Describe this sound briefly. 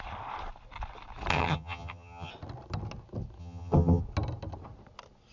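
Hollow knocks and thumps on a plastic kayak's hull as gear and a landed fish are handled.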